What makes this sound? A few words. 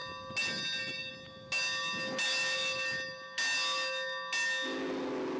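steam locomotive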